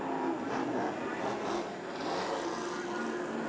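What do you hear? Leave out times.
Racing powerboat engine running flat out as the boat speeds past, a steady drone under a broad hiss.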